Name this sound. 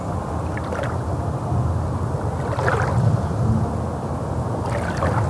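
lake waves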